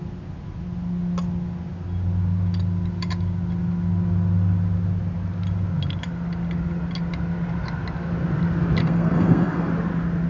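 Small metallic clicks and taps from an outboard carburetor being reassembled by hand, its metal body and small parts knocking together, over a steady low hum. A broad rush of noise swells and fades near the end.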